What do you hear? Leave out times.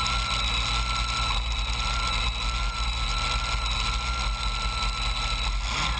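Supercharged Hemi V8 engines of a multi-engine pulling tractor running at a loud, heavy idle, blipped a few times with short revs.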